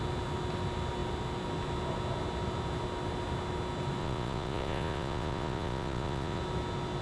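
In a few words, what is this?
background noise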